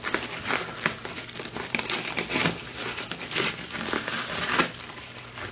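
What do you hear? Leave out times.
Paper packaging crinkling and rustling under the hands as a padded kraft mailer is worked out of a cardboard mailing envelope, with quick irregular crackles throughout.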